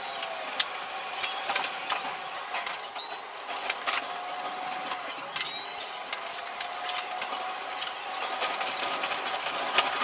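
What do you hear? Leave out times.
Oslo metro train running, its sound sped up: rapid, irregular clicks and knocks from the wheels over rail joints and points.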